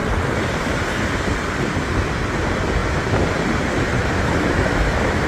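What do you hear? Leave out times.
Steady wash of ocean surf breaking on the shore, mixed with wind rumbling on the microphone.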